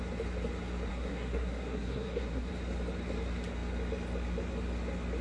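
Steady low mechanical hum of aquarium equipment, with a faint fluttering buzz over it.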